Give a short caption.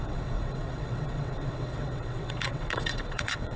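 Steady low hum of a car's engine and road noise heard inside the cabin at a slow crawl.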